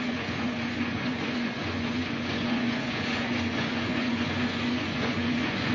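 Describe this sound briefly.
Packaging machine running: a steady mechanical noise with a constant low hum.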